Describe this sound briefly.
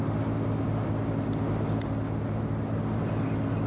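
Parked delivery box truck running steadily, a constant low droning hum.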